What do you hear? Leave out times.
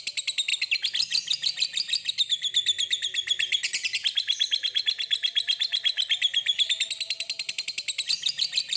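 Lovebird 'ngekek': one long, unbroken, very fast high-pitched chattering trill. It starts suddenly just after the opening and runs on without a pause.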